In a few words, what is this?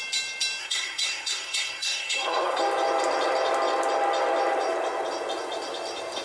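train horn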